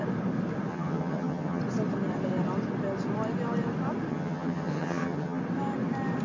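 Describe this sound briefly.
Steady road and engine noise heard inside a moving car's cabin, with a woman's voice faintly under it.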